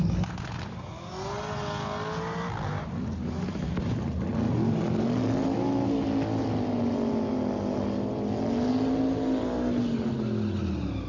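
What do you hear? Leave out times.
Drag-race car engines revving hard with tyre squeal from burnouts and launches at the starting line.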